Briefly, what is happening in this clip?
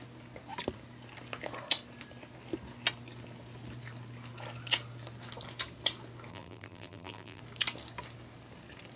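Close-up mouth sounds of eating braised chicken feet by hand: wet chewing, lip smacking and sucking as the gelatinous skin is pulled off the small bones, with many sharp clicks scattered throughout.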